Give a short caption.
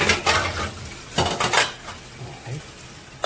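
Aluminium cooking pot and its metal lid being handled on a gas stove: a string of short metal clinks and knocks.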